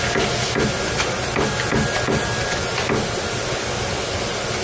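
570 oz-in NEMA 23 stepper motor on a CNC mill axis being pulsed a step at a time, giving single sharp clicks at uneven intervals, about eight in all, as the table is inched toward a zero reading.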